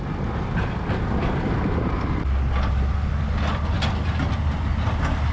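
Motorbike riding over a bumpy dirt track, its engine, tyre and wind noise mixed into a steady rumble with scattered knocks. A steady low drone joins about two and a half seconds in and drops away near the end.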